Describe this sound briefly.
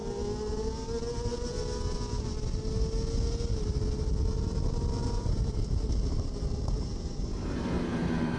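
Superbike racing motorcycle engines at race speed, heard from onboard cameras: the engine note climbs and drops sharply through gear changes.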